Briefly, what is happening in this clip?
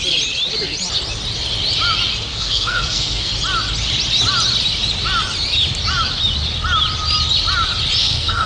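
Many small birds chirping and twittering together.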